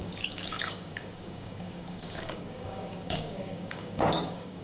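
Water poured from a steel tumbler into thick ragi flour batter in a glass bowl, then a steel spoon stirring the batter with soft wet squishing and a few sharp clinks against the glass bowl, the loudest a little after four seconds.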